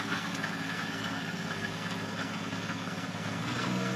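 A vehicle engine running steadily at low speed. About three and a half seconds in, a different, stronger engine note takes over: a small John Deere utility tractor, fitted with a front loader and a post-hole digger, running at a steady speed.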